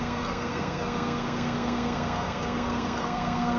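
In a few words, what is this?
ship engine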